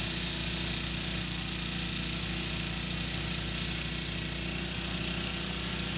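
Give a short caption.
MTD two-stage snowblower's Tecumseh engine running steadily under load while it throws heavy wet snow.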